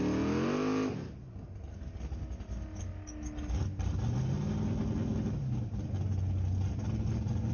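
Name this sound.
car engine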